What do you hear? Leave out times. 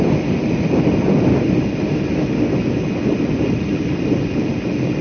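Steady low rushing of wind on the microphone while moving, even and unbroken.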